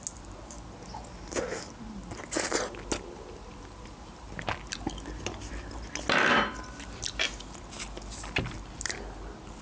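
Close-miked eating: wet chewing and mouth clicks as a cherry tomato is eaten, then bites into a slice of quiche with shortcrust pastry, with louder crunches about six and a half seconds in and near the end.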